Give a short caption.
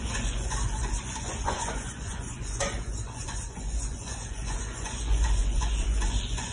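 A utensil stirring sauce in a saucepan, with a few faint clinks against the pot and a low steady hum underneath.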